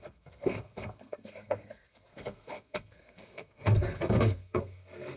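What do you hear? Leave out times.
Tongue-and-groove pine wall panelling being pried off with needle-nose pliers: a run of small wooden clicks and knocks.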